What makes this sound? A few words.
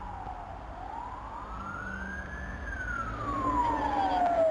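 siren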